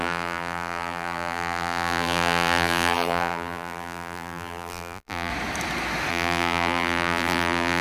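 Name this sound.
bicycles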